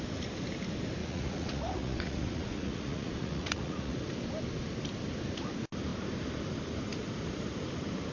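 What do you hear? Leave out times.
Mountain torrent water rushing over rocks, a steady noise.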